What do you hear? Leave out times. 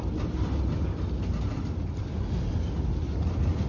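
Heavy steel sliding gate rolling along its ground track as it is pushed by hand: a steady low rumble.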